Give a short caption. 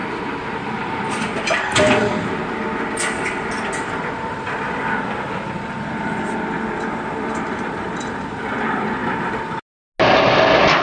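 Wire-mesh bending machine humming steadily, with scattered metallic clicks and clinks from the welded wire mesh.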